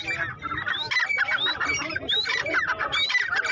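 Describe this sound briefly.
Several caged francolins calling over one another in a chorus of short, rising call notes, repeated many times.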